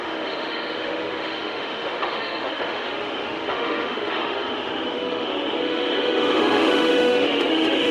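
Model trains running on layout track: a steady rolling rumble of wheels and motors, with a faint hum, growing louder from about five and a half seconds in as a locomotive and string of freight cars pass close by.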